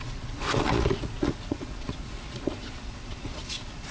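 Handling noises as a new panel air filter and the plastic air filter housing are worked into place: a quick cluster of knocks about a second in, then a few light clicks.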